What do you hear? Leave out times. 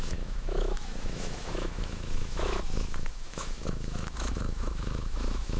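A cat purring close to the microphone, a fast, even low throb.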